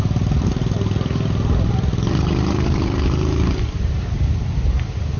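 A motor vehicle engine running on the road alongside, with a motorcycle-like low rumble that eases off about three and a half seconds in.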